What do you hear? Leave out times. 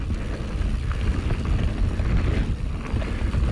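Canyon Spectral full-suspension mountain bike riding down a dirt forest trail: a steady, uneven rumble of tyres on dirt and wind on the on-bike microphone, with small clatters from the bike over roots and stones.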